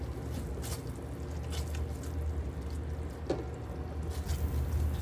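A silicone spatula stirring a thick, sticky paste in a pan, making soft wet squelches and a few small taps against the pan, over a steady low hum.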